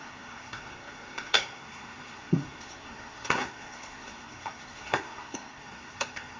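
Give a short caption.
Cutlery clinking against dishes in scattered, irregular clicks over a steady hiss.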